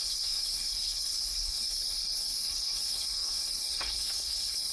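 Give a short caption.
Chorus of insects: a steady high-pitched trill with a faster, finely pulsing shrill above it, unbroken throughout.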